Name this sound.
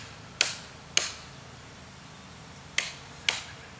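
striking tool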